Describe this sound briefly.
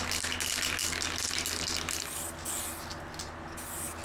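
SprayMax 2K aerosol paint can spraying base coat in quick, repeated hissing bursts.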